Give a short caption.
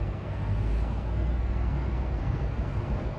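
Tour bus engine and road noise heard from inside the bus: a steady low rumble that swells and eases as the bus moves through traffic.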